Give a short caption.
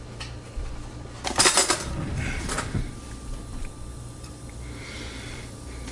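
Kitchenware being handled.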